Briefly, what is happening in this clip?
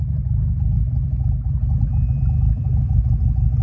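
Boat engine idling at low speed: a steady low rumble.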